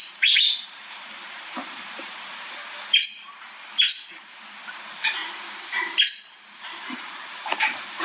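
Young Gloster canaries calling: short, sharp chirps, one or two at a time, at irregular intervals of about a second or more.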